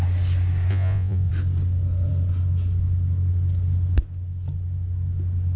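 Steady low machinery hum, with a single sharp click about four seconds in, after which the hum briefly drops and then recovers.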